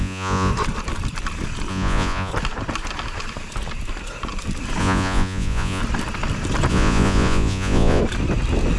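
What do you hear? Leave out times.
Mountain bike rolling down a rocky dirt singletrack: steady tyre noise and wind on the microphone, with frequent short clicks and knocks as the bike rattles over rocks.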